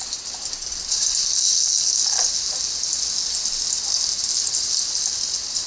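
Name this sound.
frying oil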